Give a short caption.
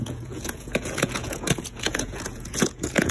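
Tape being peeled and ripped off a cardboard box.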